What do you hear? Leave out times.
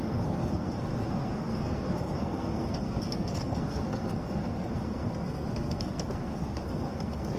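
Steady road and engine noise inside a moving Ford E-350 van's cabin.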